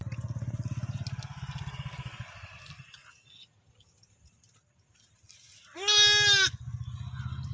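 A lamb gives one loud, high bleat about six seconds in, with low pulsing sounds before and after it.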